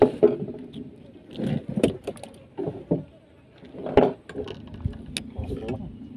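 Irregular knocks, clatters and rustling from handling gear and moving about on a small wooden fishing boat.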